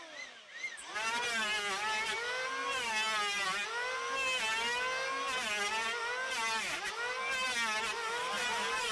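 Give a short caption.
Two-stroke chainsaw sputtering in three short bursts of rapid pops.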